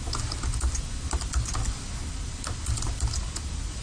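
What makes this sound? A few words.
computer keyboard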